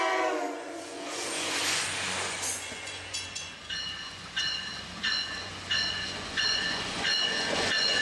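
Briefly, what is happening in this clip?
Passenger train passing close by, sounding its multi-tone air horn in the long, long, short, long grade-crossing pattern. The wheels click steadily over the rail joints throughout.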